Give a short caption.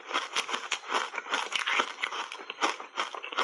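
Chewing a mouthful of matcha-powder-coated dry foam reshaped ice.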